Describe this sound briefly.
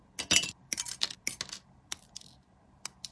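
Small hand-work sounds of plastic model parts and hobby tools.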